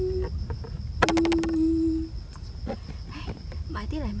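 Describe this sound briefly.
Someone humming a slow tune in long held notes that glide between pitches.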